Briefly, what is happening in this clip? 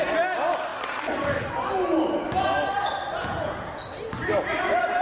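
Basketball game in a gymnasium: a ball bouncing on the hardwood floor, with players and onlookers calling out and talking, all echoing in the hall.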